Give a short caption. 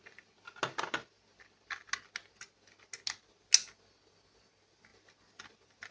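Hard plastic toy belt buckles (DX Decade Driver and OOO Driver Raise Buckles) being handled, giving irregular clusters of sharp plastic clicks and taps.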